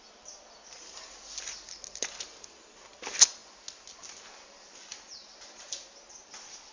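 Scattered faint ticks and light rustles over a low hiss, with one sharp click about three seconds in.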